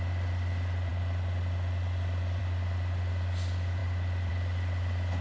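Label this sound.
diesel engine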